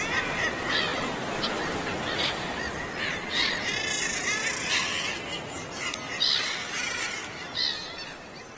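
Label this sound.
bird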